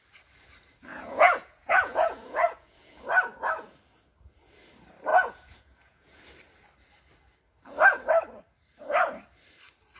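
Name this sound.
dog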